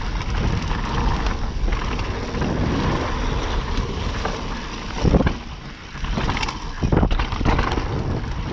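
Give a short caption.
A Specialized Demo Expert downhill mountain bike ridden fast down a dirt trail: tyres rolling over dirt and loose leaves, wind rushing over the microphone, and the bike rattling with many sharp knocks over bumps.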